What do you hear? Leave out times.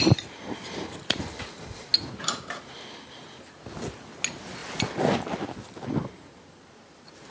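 Copper tube and copper pipe fittings being handled, giving scattered sharp metallic clicks and clinks with short rubbing and handling noises in between.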